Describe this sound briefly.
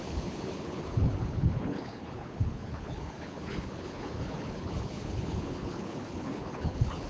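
Storm wind buffeting the microphone over heavy seas breaking around a ship: a steady, loud rushing roar with scattered low thuds.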